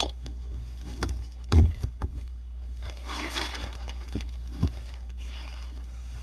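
Hands working on PVC water pipe and its ball-valve fittings: scattered knocks, taps and rustles, the loudest a thud about one and a half seconds in, over a steady low hum.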